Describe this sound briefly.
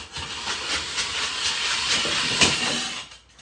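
Metal clattering and scraping on a concrete floor as the removed lawn-tractor engine is shifted aside.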